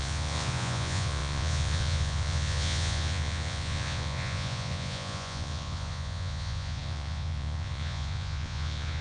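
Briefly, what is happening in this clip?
EMD F59PHI diesel-electric locomotive pushing a bilevel passenger train out of the station. Its 12-cylinder 710 prime mover runs under load with a strong low engine note, over the roll of the cars' wheels on the rails.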